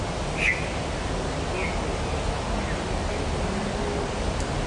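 Outdoor garden ambience: a steady low rumble with a few short bird chirps, one about a second in and another near two seconds.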